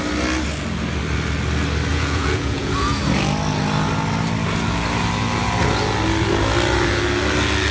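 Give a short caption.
Several Polaris RZR side-by-side UTVs racing, their engines revving up and falling back again and again as they speed up and slow for the turns, several engine pitches overlapping over a steady low rumble.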